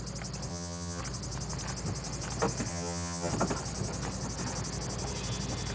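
Insects chirping in a steady, rapid pulsing drone, over the low hum of an idling vehicle engine.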